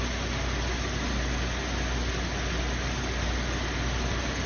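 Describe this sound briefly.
Aquarium equipment running: a steady low hum under an even hiss of bubbling air.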